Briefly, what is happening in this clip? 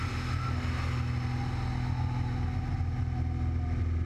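The Extra 300L's six-cylinder Lycoming engine and propeller running under power, heard from a wing-mounted camera with wind rushing past.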